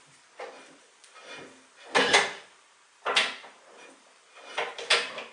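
Speed-change levers of a 1940 Sheldon lathe's U-Type underdrive being shifted by hand while the lathe is stopped, giving a series of about five sharp metal clunks, the loudest a little under two and a half seconds in.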